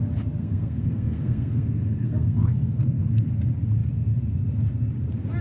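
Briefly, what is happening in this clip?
Steady low rumble of a boat's engine running.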